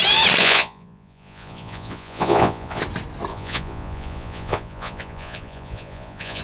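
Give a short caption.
Handheld power tool with a socket spinning wheel nuts down onto the studs in short bursts, its motor pitch rising as each run starts.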